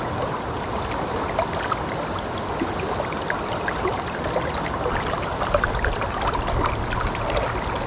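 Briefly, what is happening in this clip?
River current rushing and lapping close to the microphone.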